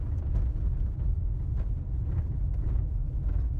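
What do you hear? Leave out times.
Car driving over a rough, bumpy mountain road: a steady low rumble of engine and tyres with frequent knocks and rattles from the bumps.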